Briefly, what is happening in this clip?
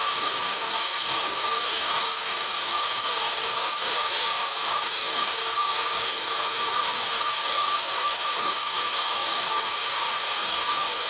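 Round-bale wrapper running as it turns a rice-straw round bale and winds plastic film around it: a loud, steady hiss with a constant whine.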